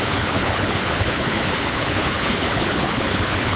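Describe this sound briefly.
Small stream rushing and splashing over rocks in a steady wash of water noise, its character changing abruptly a few times.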